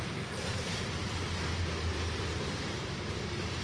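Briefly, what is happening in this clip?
Freight cars of an empty rock train rolling past steadily, a continuous rumble of steel wheels on the rails.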